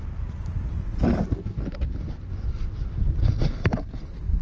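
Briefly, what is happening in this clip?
Wind buffeting the microphone as a steady low rumble.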